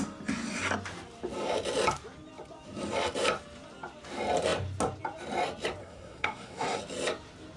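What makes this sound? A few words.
spokeshave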